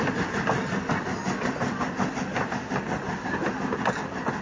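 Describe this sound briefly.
Steam-hauled passenger train rolling past, its coaches behind Strasburg Rail Road steam locomotive No. 90: a steady rumble with irregular clicks and clacks of the coach wheels over the rail joints, fading slightly as the train moves away.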